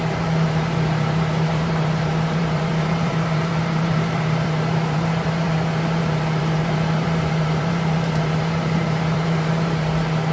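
Steady low machine hum that does not change, with fainter higher tones above it.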